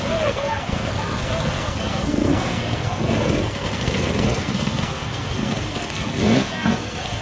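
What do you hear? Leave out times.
Dirt bike engines running and revving unevenly as riders pick their way over a rock section, with spectators' voices talking over them.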